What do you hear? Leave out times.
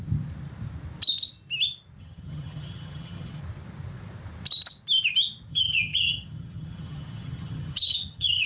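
Green leafbird (cucak ijo) singing: six short phrases of quick, sharp whistled notes, each note sliding down in pitch.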